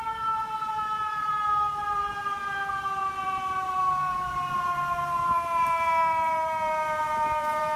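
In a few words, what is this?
siren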